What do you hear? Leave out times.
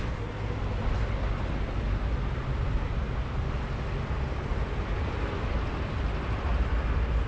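Steady street traffic and road noise heard from a moving bicycle, with a heavy low rumble throughout.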